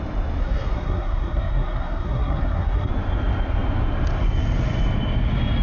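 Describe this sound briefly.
Boeing 777-300ER's GE90-115B turbofan engines running as the airliner rolls along a wet runway: a steady rumble.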